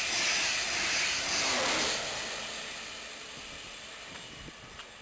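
Express passenger train passing through the station at speed without stopping: a loud rush of wheels on rail and air until the last coach clears about two seconds in, then the noise fades away as the train recedes.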